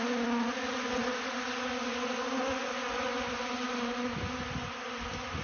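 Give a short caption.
Many honey bees buzzing close by, a steady low hum with a clear pitch and overtones.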